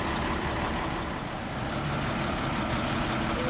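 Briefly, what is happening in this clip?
Steady rumble of idling truck engines and road traffic.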